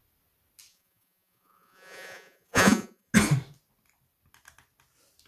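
A person coughs twice in quick succession, after a short intake of breath. Faint small clicks of a screwdriver working on phone screws follow.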